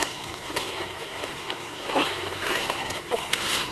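Leaves and stems of dense field plants rustling and crackling as a man works and moves through them, with scattered small snaps over a steady outdoor background.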